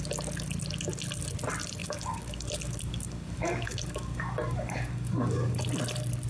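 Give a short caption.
Hot sugar syrup poured from a saucepan in a thin stream into a stainless steel mixer bowl, dripping and trickling, with a few small knocks. A steady low hum runs underneath.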